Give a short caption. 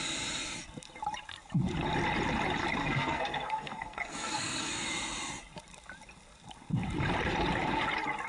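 Scuba diver breathing through a regulator underwater: a short hissing inhale.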